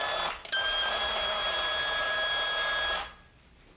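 Small electric hobby drill running with a steady high whine as it drills out the rivets holding a diecast Matchbox van's base. A short burst is followed by a brief break, then a longer run that stops about three seconds in.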